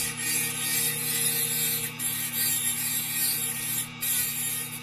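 Dremel rotary tool running with an abrasive cut-off wheel grinding through a thin metal rod: a steady motor hum under a hissing grind. The grind breaks off briefly about two seconds and four seconds in, as the rod comes off the wheel.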